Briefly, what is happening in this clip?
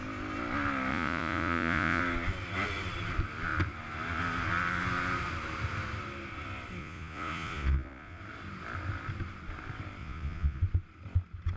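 Motocross dirt bike engine heard from on board while racing, revving up and down repeatedly as the rider works the throttle and gears.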